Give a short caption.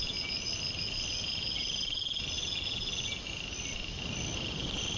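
Night chorus of cricket-like insects.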